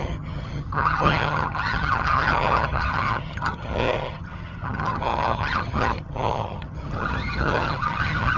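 Spinning reel cranked hard against a big striped bass on the line, its gears whining in short uneven rises and falls over a steady low rumble.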